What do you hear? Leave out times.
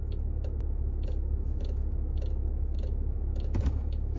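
Inside a car cabin.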